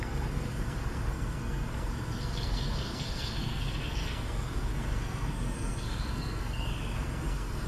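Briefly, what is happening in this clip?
Several songbirds singing.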